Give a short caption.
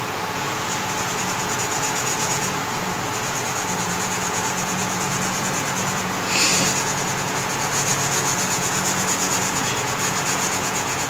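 Coloured pencil shading on paper.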